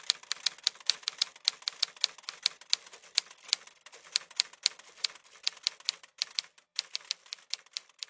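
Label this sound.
typing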